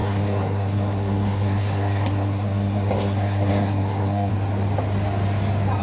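Café room tone: a steady low hum with faint background chatter, and one light clink of tableware a little past halfway.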